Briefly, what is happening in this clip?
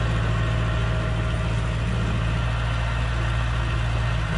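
Heavy diesel engine of earthmoving machinery running steadily near idle, with a few brief small rises in revs.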